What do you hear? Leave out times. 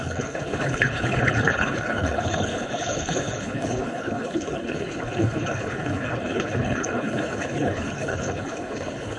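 Scuba breathing heard underwater: the regulator hisses on each inhale and a low bubbling rumble follows on each exhale.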